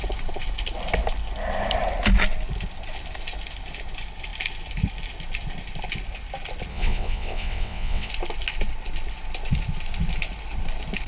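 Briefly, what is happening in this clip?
Underwater ambience in the sea: a low rumble of moving water with fine scattered crackling.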